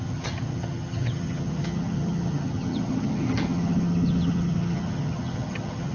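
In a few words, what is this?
birds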